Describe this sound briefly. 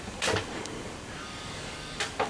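Footsteps and knocks in a small wood-panelled boat cabin: about seven sharp, irregular knocks and clicks as someone walks across the teak floor and through a cabin door.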